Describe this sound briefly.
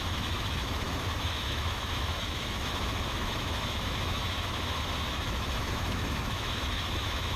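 Loud, steady rush of freefall wind buffeting a helmet camera's microphone during a skydive.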